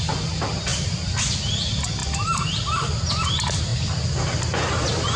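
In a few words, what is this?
animal calls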